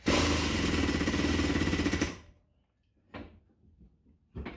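Air-over-hydraulic pump of a 10-ton bench-top hydraulic press running for about two seconds with a fast rattling buzz as it drives the ram down, then cutting off. Two brief handling noises follow.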